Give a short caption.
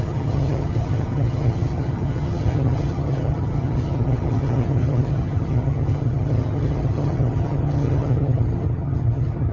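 A Metro-Cammell M-Train subway car on the MTR Island Line is running at speed, heard from inside the car at the doors. It makes a loud, steady low rumble: the strong "thunder" noise this ageing car gives off in service.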